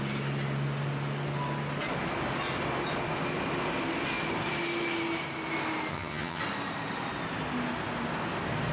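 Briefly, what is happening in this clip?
Steady street traffic noise.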